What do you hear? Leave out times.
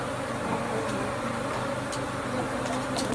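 Honeybees from a disturbed colony swarming in the air: a steady, dense buzzing hum.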